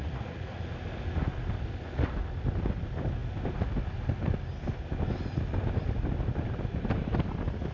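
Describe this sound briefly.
Wind buffeting the microphone of a Honda automatic scooter in motion: a dense, gusting low rumble, with the scooter's engine and road noise underneath.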